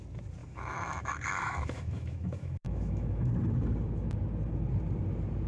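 Car driving on the road, heard from inside the cabin: a steady low engine and road rumble that starts suddenly about two and a half seconds in and swells briefly just after. Before it comes a short harsh noise lasting about a second.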